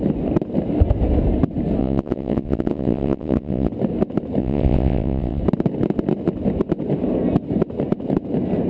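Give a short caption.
Fireworks display: aerial shells bursting overhead in quick succession, a continuous run of bangs with no pause.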